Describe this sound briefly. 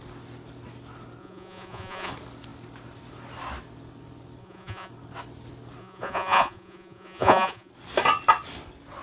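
Soft, irregular scraping and tapping of gnocchi dough being folded by hand on a cutting board, over a steady low hum.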